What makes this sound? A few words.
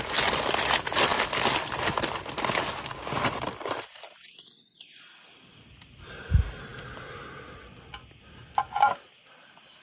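plastic packet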